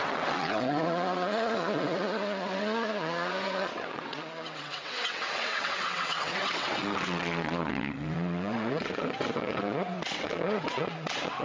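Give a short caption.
Rally cars passing at speed one after another, three passes, each engine revving hard with its pitch rising and falling through throttle lifts and gear changes.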